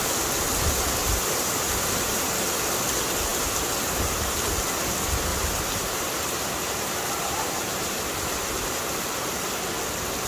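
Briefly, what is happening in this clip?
Steady heavy rain hissing.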